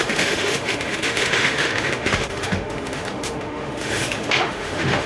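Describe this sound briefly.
Rustling and clattering of packaging and stock being handled, with scattered knocks and clicks throughout.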